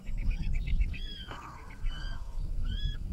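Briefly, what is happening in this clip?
Animal calls.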